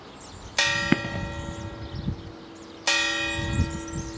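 Church tower bell struck twice, a little over two seconds apart. Each stroke rings on and slowly fades.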